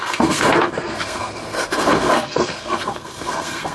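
Cork tile being shoved into a snug pocket of a fabric pin book: irregular scraping and rustling of cork against the fabric, loudest about half a second in, with smaller scrapes around two seconds.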